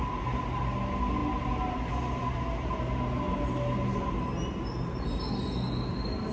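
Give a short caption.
Sydney Trains double-deck electric trains at an underground station platform. A train runs in with a heavy rumble and a steady motor whine.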